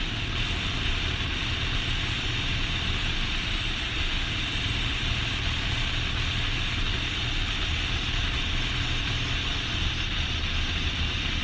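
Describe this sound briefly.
Motorcycle engine running steadily, with a steady rushing noise over it and no clear changes in engine speed.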